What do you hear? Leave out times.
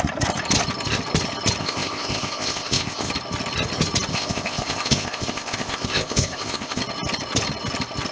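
Ruston & Hornsby Class PB 3 hp single-cylinder stationary engine running steadily with a rapid, even beat.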